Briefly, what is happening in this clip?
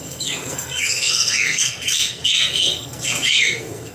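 Nestling parrot chicks chirping and begging.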